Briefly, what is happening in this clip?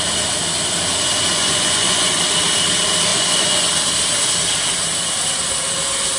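Sawmill circular saw running steadily, a loud, even machine drone with no breaks.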